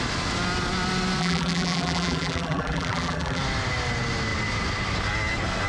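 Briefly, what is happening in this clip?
Rotax Junior Max 125cc two-stroke single-cylinder kart engine, heard onboard, revving up out of corners and dropping back on braking, its pitch climbing and falling several times as it laps. A constant high whine runs underneath throughout.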